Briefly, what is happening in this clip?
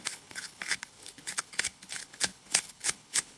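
Wooden chopstick scratching and poking through loose potting soil at the base of a tree trunk, raking it back to expose the roots.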